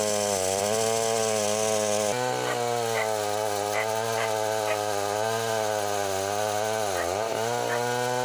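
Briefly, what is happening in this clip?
Two-stroke chainsaw running under load, ripping lengthwise through a bengkirai hardwood slab; the engine note keeps wavering up and down as the chain bites and eases in the cut.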